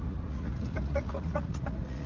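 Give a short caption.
Low, steady rumble inside a car crawling through city traffic.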